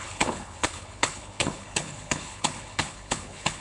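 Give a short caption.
Heavy knife chopping fish heads wrapped in a plastic bag on a thick wooden chopping block.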